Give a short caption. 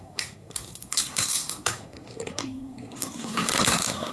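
Potato crisps crunching as they are bitten and chewed: a run of short, sharp, irregular crunches, with some crinkling of the foil crisp packet.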